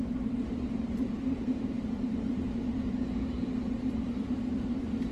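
Steady low hum of running machinery behind a coffee-shop counter, with a few faint clicks.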